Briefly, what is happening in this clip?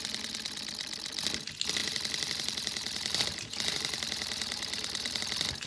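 Lego pneumatic V4 engine running fast on compressed air at about 35 psi (2.4 bar), around 1600 rpm: a rapid, steady rattle of plastic pneumatic cylinders and valves.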